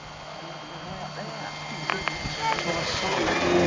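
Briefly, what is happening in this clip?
Engine of a large radio-controlled model autogyro flying past.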